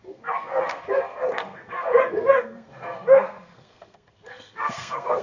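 Dogs barking, a quick run of short barks lasting about three seconds, then a pause and a few more barks near the end. A brief rustle about four and a half seconds in.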